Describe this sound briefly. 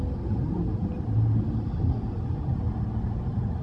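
A steady low rumble aboard a small ride boat drifting along a shallow water channel.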